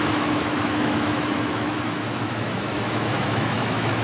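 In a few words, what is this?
model train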